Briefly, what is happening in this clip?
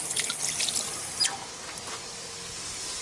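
Fish steaks sizzling in oil in a frying pan.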